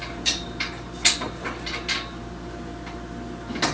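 Light metallic clicks and taps of screws and metal shelf parts being handled and fitted together, about eight irregular sharp ticks, the loudest about a second in.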